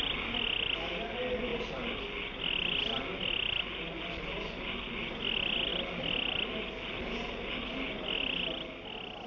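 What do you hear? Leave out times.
Rhythmic high chirping.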